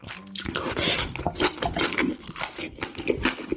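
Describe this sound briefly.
Close-miked eating sounds: chewing and crunching of black-bean-sauce noodles and green onion kimchi, with many quick, irregular wet mouth clicks.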